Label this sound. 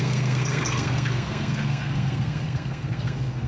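vehicle engine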